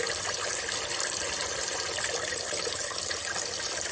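Engine coolant pouring steadily out of the opened oil cooler coolant line and a hose under the engine, two streams running into a catch container. It drains freely because air got into the cooling system.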